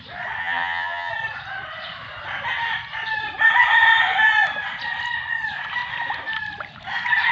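Roosters crowing again and again, long pitched calls following one another with little pause between them.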